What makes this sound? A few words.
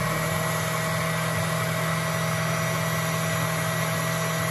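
blender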